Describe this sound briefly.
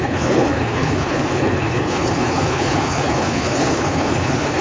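XiZi OTIS passenger elevator car in motion.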